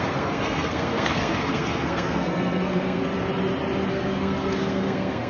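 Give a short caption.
Steady industrial machinery noise from a powered roller conveyor line moving a pallet of corrugated board into an automatic pallet strapping machine.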